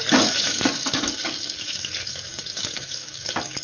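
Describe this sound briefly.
Cumin seeds and green chillies sizzling and spluttering in hot oil in an aluminium pressure cooker: a steady hiss with scattered light clicks and knocks of utensils.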